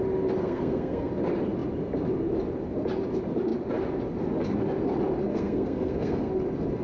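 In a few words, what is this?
train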